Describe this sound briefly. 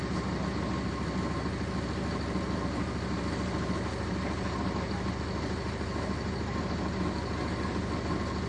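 Cummins ISC diesel engine of a 1999 NovaBus RTS, heard from inside the bus.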